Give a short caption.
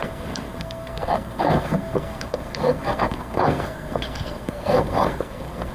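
Crook neck gouge paring shavings from the inside of a green-wood pot by hand. About ten short, faint scraping cuts come at irregular intervals.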